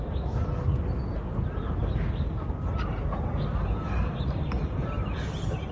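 Outdoor ambience of faint short chirping calls, repeating about once a second, over a steady low rumble, with a few soft clicks.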